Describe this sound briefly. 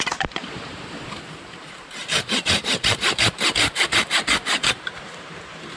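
Silky folding pruning saw cutting through a birch branch: quick, even back-and-forth rasping strokes in five bouts, with short pauses between them.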